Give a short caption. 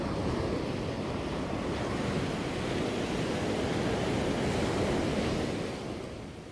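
Ocean surf breaking and washing up on a sandy beach, a steady rushing wash, with wind buffeting the microphone.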